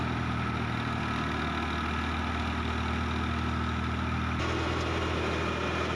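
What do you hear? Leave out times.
Al Ghazi tractor's diesel engine running steadily, driving a mustard thresher through its belt drive, with the whir and rush of the thresher drum as mustard straw is fed in. The balance between engine and thresher noise shifts abruptly a few times.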